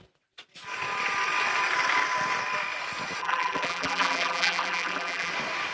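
A small electric motor running steadily with a whining whirr. It starts abruptly about half a second in, after near silence.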